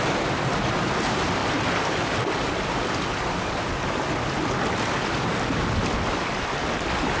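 Sea washing against a rocky shore, with wind buffeting the microphone: a steady rushing noise.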